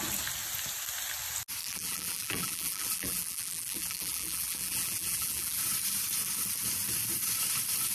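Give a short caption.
Chicken strips and carrot sticks sizzling steadily in a hot non-stick frying pan, turned over and over with a silicone spatula that scrapes and taps against the pan.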